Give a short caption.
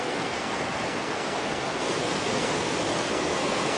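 Wide river waterfall rushing steadily, a dense hiss of falling water and rapids.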